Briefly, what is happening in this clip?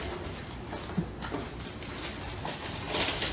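Clear plastic zip-top bags and thin plastic food containers handled, rustling and crinkling faintly in short irregular bursts.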